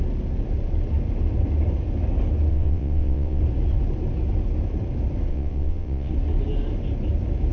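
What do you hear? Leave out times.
Steady low rumble of a moving passenger train running along the track, heard from inside the carriage.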